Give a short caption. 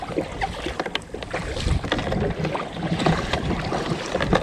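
Kayak paddle strokes splashing in the sea, with wind buffeting the microphone.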